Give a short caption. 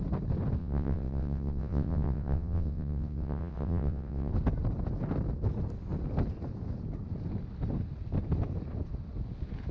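Wind buffeting the microphone of a mountain biker riding downhill, with a constant low rumble and many quick clicks and rattles from the bike running over the rough dirt trail.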